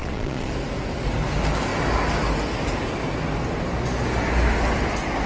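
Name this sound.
bus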